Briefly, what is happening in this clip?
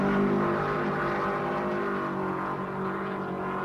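Engines of a pack of racing sedans running hard together at fairly steady pitch.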